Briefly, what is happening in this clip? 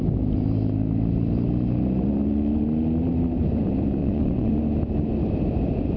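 BMW R1200GS boxer-twin motorcycle engine pulling through the gears.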